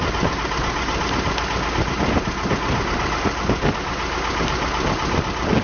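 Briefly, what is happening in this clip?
A motorboat's engine running steadily while the boat cruises, a constant low drone with a faint whine over it.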